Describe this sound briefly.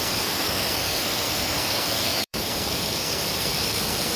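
Small woodland waterfall and rocky creek cascades rushing steadily.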